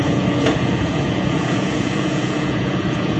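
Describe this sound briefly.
Hyundai excavator's diesel engine running under hydraulic load through its dig-and-dump cycle.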